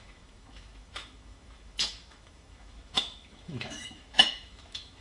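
A few light clinks of metal forks against ceramic plates as diners eat, about one a second, the loudest and most ringing about four seconds in.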